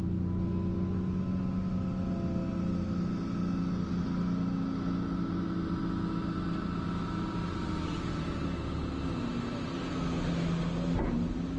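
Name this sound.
diesel engine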